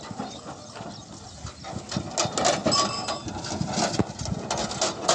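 Bullock cart loaded with granite stones rattling and knocking as a pair of bullocks pull it over rough ground, the clatter thickening about two seconds in, with a short ring about three seconds in.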